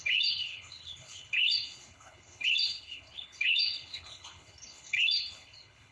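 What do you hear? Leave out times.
A prenjak calling.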